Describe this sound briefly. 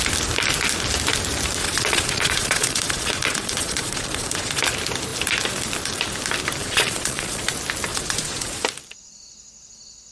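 Wood fire crackling, with many sharp pops over a steady rush.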